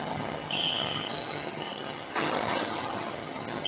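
Badminton rally: players' shoes squeal repeatedly in short high-pitched bursts on the court floor, with one sharp racket smack on the shuttlecock a little past halfway.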